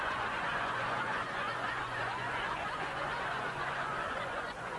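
A crowd of many voices, a dense jumble of shouting and laughter, over a steady low hum.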